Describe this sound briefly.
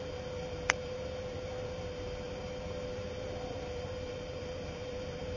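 Old Dźwigi i Anteny passenger-goods lift starting off and travelling.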